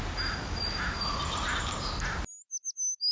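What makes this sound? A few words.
bird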